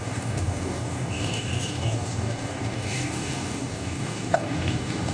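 Butter sizzling in a frying pan as pav buns toast in it, steady throughout. A short tap comes about three-quarters through, and a louder knock near the end.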